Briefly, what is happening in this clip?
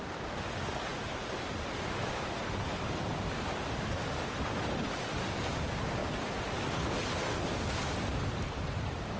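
Waves on a rough, wind-driven sea, with wind gusting across the microphone.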